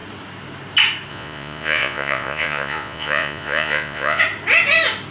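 Rose-ringed parakeet (Indian ringneck) calling: two short high-pitched calls, the second one sharp, then a run of quick chattering syllables.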